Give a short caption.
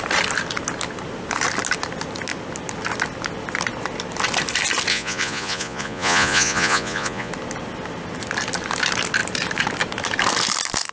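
Clear plastic wrapping crinkling and rustling in irregular bursts as a toy train is unwrapped by hand.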